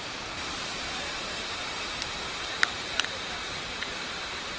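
Large waterfall in flood: a steady, even rush of falling water. A few sharp ticks come in the second half.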